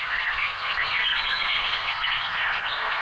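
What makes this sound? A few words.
bird flock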